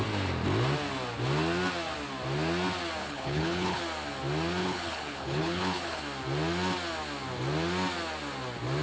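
Yamaha Scorpio Z's 225 cc single-cylinder four-stroke engine revved in short throttle blips, rising and falling about once a second, nine times in a row.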